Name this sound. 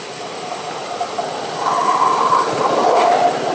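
vehicle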